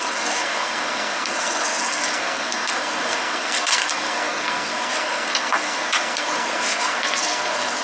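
Chalk drawing on a blackboard: faint scratching strokes, with a few sharp taps of the chalk against the board, the loudest about halfway through.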